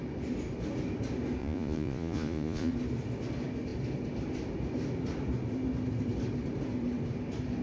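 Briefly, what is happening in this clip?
Indian Railways express train coaches rolling past: a continuous rumble of wheels on the rails.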